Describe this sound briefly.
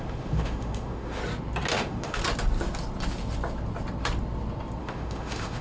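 Plastic shrink-wrap being torn and crinkled off a sealed trading-card box, in faint scattered crackles.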